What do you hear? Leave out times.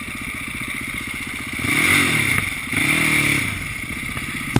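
Can-Am DS450 quad's single-cylinder four-stroke engine running at low revs while riding slowly.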